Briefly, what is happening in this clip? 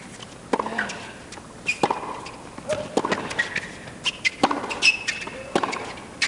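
Tennis rally: sharp racket strikes and ball bounces at irregular intervals.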